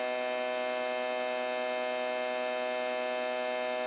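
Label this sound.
fuel injector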